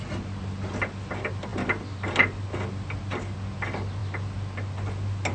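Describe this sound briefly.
Hand ratchet clicking in quick runs as the upper control arm's mounting bolts are backed out of their captive nuts.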